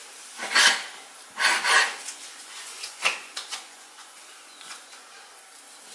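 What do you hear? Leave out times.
Long kitchen knife slicing raw pork belly on a bamboo cutting board.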